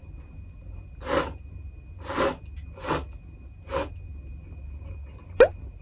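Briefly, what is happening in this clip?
Slurping and chewing of instant cup noodles close to the microphone.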